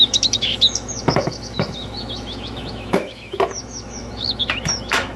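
A plastic food container knocks a few times on a granite countertop as it is set down and handled, the sharpest knock about two and a half seconds in. Over it run continual fast, high chirping calls.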